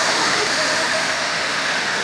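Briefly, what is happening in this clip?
Toy electric train pulling eight cars around three-rail tinplate track.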